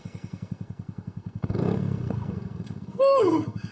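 Motorcycle engine running with an even train of firing pulses, louder after a cut about one and a half seconds in. Near the end a loud, short cry falls steeply in pitch, followed by a briefer one.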